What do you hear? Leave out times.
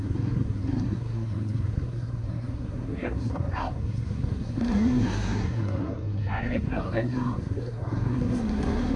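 ATV (four-wheeler) engine running under load while riding snowy trails, its pitch rising and falling as the throttle changes.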